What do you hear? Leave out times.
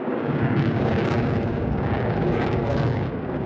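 Sukhoi fighter jets flying an aerobatic display overhead. Their engines make a loud, continuous jet rumble with crackling.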